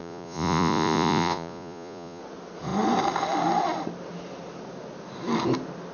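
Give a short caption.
A person snoring loudly and irregularly: four snores of uneven length at uneven spacing, the last with a wavering pitch. It is obstructed snoring in which the breath clearly does not draw in properly, the kind of snoring that points to a sleep-breathing problem such as sleep apnea.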